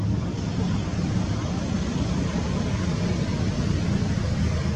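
Steady outdoor background noise: an even rushing haze with a low, constant hum underneath and no distinct event.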